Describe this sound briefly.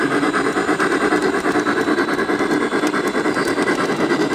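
Model steam locomotive and its cars running along model railroad track: a steady rumble of wheels and motor.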